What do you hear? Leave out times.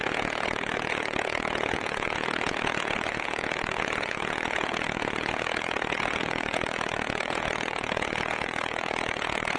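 Diesel pile hammer (Delmag D125-32) driving a large hollow steel pipe pile.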